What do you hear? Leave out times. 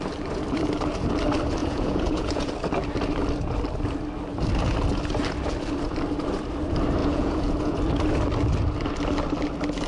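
Giant Fathom 2 mountain bike ridden along a dirt trail: tyres rolling and the bike rattling and clicking over bumps, with a steady hum under it for most of the time.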